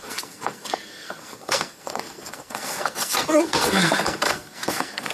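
Knocks, clicks and rattles of a 3D printer's case panel being handled and fitted back on, with one sharp knock about one and a half seconds in.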